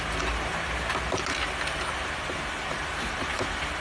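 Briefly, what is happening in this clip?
Tape rolls and hands knocking against the plastic housing of an ED-100 automatic tape dispenser while two rolls are set into its holder.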